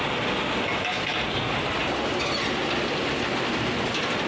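Heavy lorry with a container trailer running and rolling slowly past, a steady engine and road rumble with a few short clanks and rattles from the trailer.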